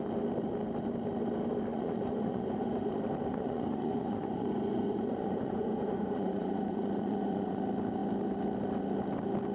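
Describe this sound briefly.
Motorcycle engine running steadily at cruising speed, with road and wind noise, picked up by a camera mounted on the bike.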